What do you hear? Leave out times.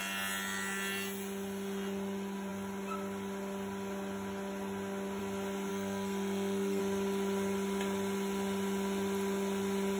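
iTech spindle moulder running with a steady hum while a timber door rail is fed past the cutter.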